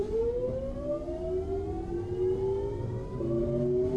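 Kintetsu 3200 series electric train's GTO-VVVF inverter and traction motors whining as the train accelerates: several tones climb steadily in pitch, jumping to a new set of tones just after the start and again about three and a half seconds in, as the inverter changes its switching pattern, over a low running rumble.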